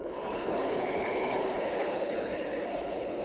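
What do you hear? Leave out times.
A 1/10-scale RC crawler's 540-size brushed electric motor and gear train whining as it drives through wet mud, the pitch rising and falling with the throttle. Its tyres churn the mud.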